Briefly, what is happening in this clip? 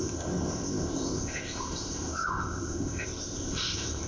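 Bird calls.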